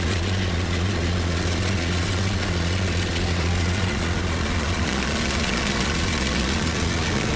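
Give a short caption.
Diesel-electric freight locomotives, a lashup of Norfolk Southern and BNSF units, rumbling past in a steady, loud low drone of their engines.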